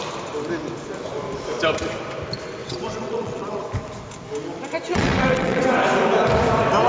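A basketball bouncing on a gym floor while players talk and call out in a large sports hall. The voices get louder about five seconds in.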